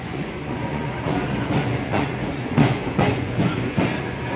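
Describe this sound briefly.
Passenger train running, heard from inside the coach at an open window: a steady rumble with repeated clacks of the wheels over the rail joints.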